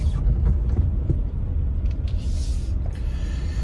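Low, steady engine and road rumble heard inside a car's cabin as it drives slowly, with a brief faint hiss about two and a half seconds in.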